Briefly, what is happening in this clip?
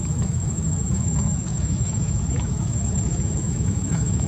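Insects calling in one steady high-pitched note over a constant low rumble.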